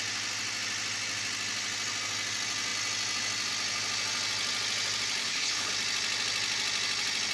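Toyota Avanza's four-cylinder petrol engine idling steadily, with a new ignition coil fitted to cure a misfire. The mechanic judges the idle good, calm and stable now.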